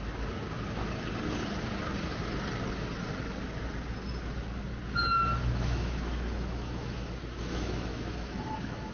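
City street traffic: vehicles passing on the road with a steady engine and tyre rumble that swells about five and a half seconds in and again near the end. A brief high squeak comes about five and a half seconds in.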